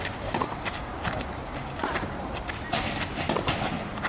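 Footsteps and shoe scuffs of a tennis player moving on an outdoor hard court, an irregular run of light clicks with a few sharper knocks.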